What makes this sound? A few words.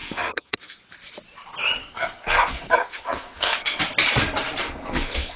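dog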